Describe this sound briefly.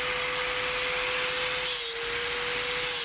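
Electric angle grinder running with a steady whine while its disc grinds a piece of water buffalo horn with a gritty hiss.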